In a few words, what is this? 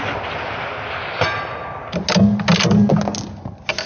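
rifle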